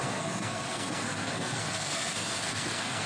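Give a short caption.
Train hauled by LNER A4 steam locomotive No. 60007 Sir Nigel Gresley, heard from one of its coaches.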